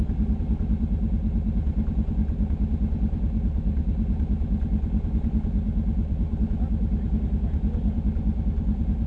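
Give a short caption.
ATV (quad) engine idling steadily, a loud, even, low pulsing run with no revving.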